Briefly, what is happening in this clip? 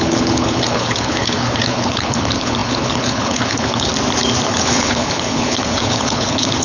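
Mother Chihuahua licking her newborn puppy: a steady run of small, soft wet clicks and smacks.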